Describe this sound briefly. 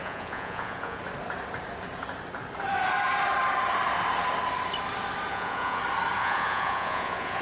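Table tennis ball clicking off bats and the table in short doubles rallies, with voices shouting and cheering between points.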